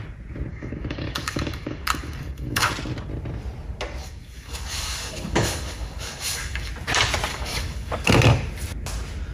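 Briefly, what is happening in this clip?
Scattered rustles, taps and short knocks from gloved hands handling masking tape and a decal and pressing the decal onto a lawn tractor's fender.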